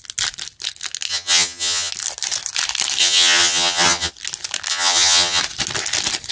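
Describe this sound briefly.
Foil wrapper of a baseball card pack being torn open and crinkled by hand as the cards are worked out: an irregular run of sharp crackles.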